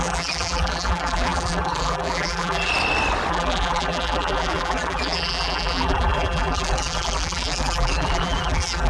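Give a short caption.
Outdoor birds calling.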